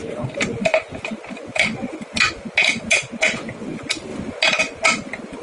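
Hand screwdriver tightening a screw in a window comb hinge on a sash frame profile: a series of irregular sharp metallic clicks, roughly two a second.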